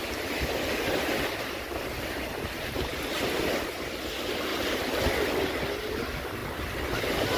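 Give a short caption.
Small waves breaking and washing up the sand at the shoreline.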